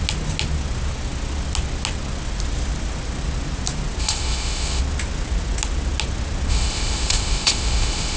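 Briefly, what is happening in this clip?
Push buttons on an EmbiTec LightOne Pro keypad clicking under a fingertip.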